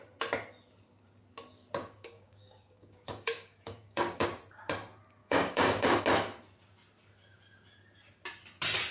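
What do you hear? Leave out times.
A metal slotted spoon and ladle clanking and scraping against metal cooking pots while food is stirred and lifted: irregular clusters of sharp clinks.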